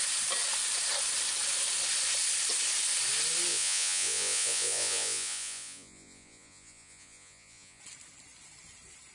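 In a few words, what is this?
frying food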